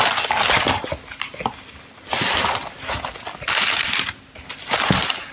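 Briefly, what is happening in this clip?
Protective wrapping rustling and crinkling in several bursts as it is handled and pulled out from inside a calfskin clutch bag, with a few light knocks.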